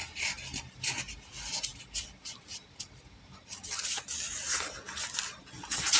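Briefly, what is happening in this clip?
Paper and card rustling and scraping as a tag is slid into a paper pocket in a handmade journal and a page is turned.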